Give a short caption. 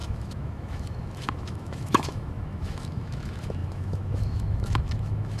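Tennis balls struck by rackets in a forehand drill: sharp pops.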